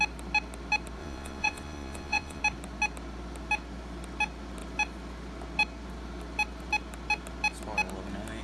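RadioShack 262 weather radio giving a short key-press beep each time its arrow button is pressed while the clock is stepped forward, about twenty beeps at uneven spacing.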